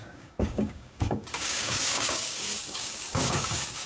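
A thin plastic shopping bag crinkling and rustling as it is handled and pulled out of a cardboard box, for about two seconds. A few light knocks come before it and one sharper knock right after.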